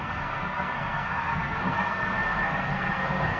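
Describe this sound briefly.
Model trains running on layout track.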